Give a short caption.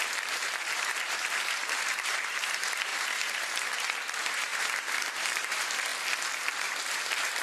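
Concert-hall audience applauding: dense, steady clapping that goes on without a break.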